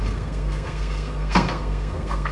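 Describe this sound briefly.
Small handling knocks and rustles at a lectern.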